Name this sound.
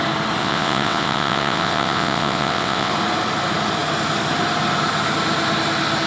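engine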